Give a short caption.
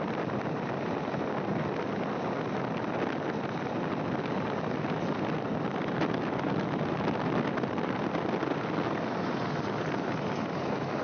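Steady road and wind noise from a moving vehicle, with wind rushing over the microphone.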